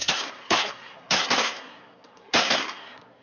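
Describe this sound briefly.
A volley of shotgun fire from several duck hunters shooting at incoming ducks.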